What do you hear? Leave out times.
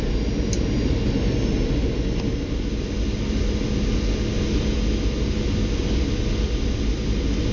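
Steady cabin noise of a Boeing 737-800 on final approach: the CFM56 turbofans and rushing air give a constant low rumble.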